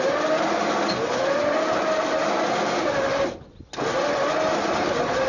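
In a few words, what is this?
aircraft engine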